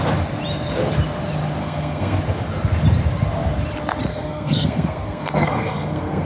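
Distant garbage recycling truck's engine running steadily, with a few sharp metallic knocks, the loudest about five seconds in.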